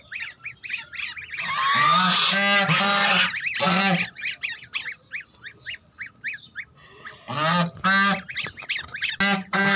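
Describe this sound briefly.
Domestic geese honking in about six loud bouts of rapid, repeated honks, with short pauses between the bouts.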